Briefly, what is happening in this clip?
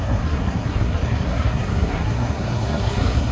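Steady low rumble of city street traffic, with no distinct event standing out.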